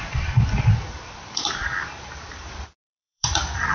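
Computer keyboard and mouse clicks: a run of keystrokes in the first second, then a single sharp click about one and a half seconds in. The sound cuts out completely for about half a second near the three-second mark, then a few more clicks follow.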